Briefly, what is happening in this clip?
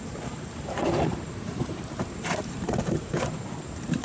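Intermittent rustling, crackling and tapping of dry tree bark being pressed flat by hand.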